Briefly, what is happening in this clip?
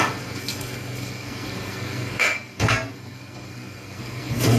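Metal bowl and utensils clanking against the rim of an aluminium cooking pot as soaked rice is tipped into simmering chicken curry: a string of sharp clanks.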